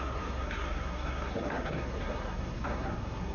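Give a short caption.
A few sharp metal clicks of zipline harness carabiners and clips being handled at the cable.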